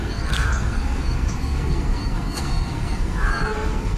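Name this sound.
crow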